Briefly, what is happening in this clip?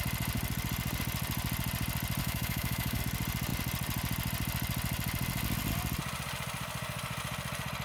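Single-cylinder 196 cc petrol engine of a tracked power barrow running.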